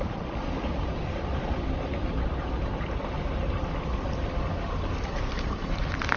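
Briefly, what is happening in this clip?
Steady outdoor rumble and hiss of wind on the microphone.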